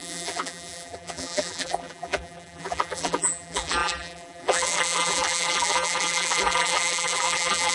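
A few light knocks, then about halfway through a KitchenAid Heavy Duty stand mixer switches on abruptly and runs steadily, its motor and gearbox giving a steady hum with a fast regular ticking as the dough hook kneads the butter into the brioche dough.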